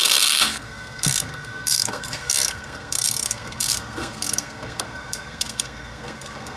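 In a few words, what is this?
ratchet wrench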